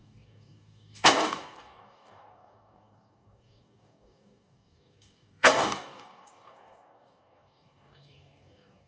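Two single semi-automatic pistol shots about four seconds apart, each a sharp crack followed by a short echo dying away.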